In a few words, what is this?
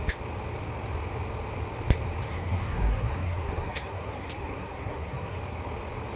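wire cutter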